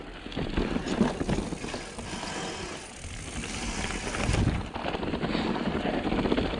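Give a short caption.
Mountain bike descending a loose, rocky dirt trail: tyres crunching over stones and the bike rattling, with frequent sharp knocks as it hits rocks.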